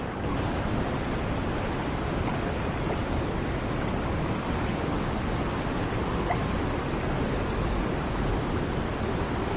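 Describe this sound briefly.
Steady rush of fast-flowing river current around a wading angler.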